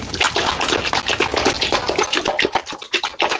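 Rapid, irregular light clicks and taps, several a second, from paint cups and tools being handled while mixing and adding paint.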